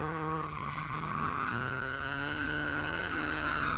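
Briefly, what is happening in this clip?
BMW E36 drift cars sliding.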